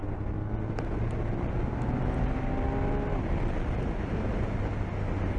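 BMW R1250R's boxer twin engine pulling under acceleration, heard from inside the rider's helmet under a steady rush of wind noise. Its note climbs for a second or so past the middle and then breaks off, with a sharp click about a second in.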